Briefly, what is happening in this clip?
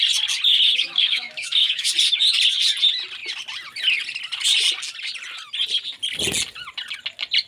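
A flock of budgerigars chattering continuously, a dense overlapping mass of quick chirps and warbles.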